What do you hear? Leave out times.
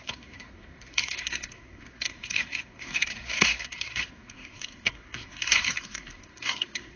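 Hard plastic pieces of a Crazy Octahedron Plus twisty puzzle clicking and clattering as they are handled and fitted together, in irregular bursts of sharp clicks with a few duller knocks.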